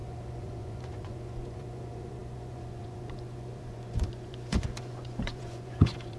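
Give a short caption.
Steady low hum with a few faint whining tones from the bass boat, heard through its mounted camera.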